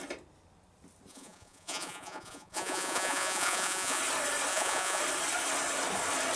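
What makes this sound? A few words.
file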